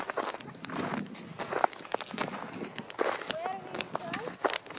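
Footsteps crunching on packed snow, an uneven run of short steps. Faint voices can be heard now and then in the background.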